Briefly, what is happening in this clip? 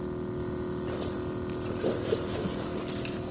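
Steady drone of a motor running at a constant pitch, with scattered short clicks and rustles of handling on top.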